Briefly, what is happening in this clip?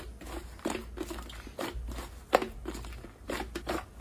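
Soft pink slime being kneaded and stretched by hand: irregular sticky pops and crackles, with a few sharper clicks.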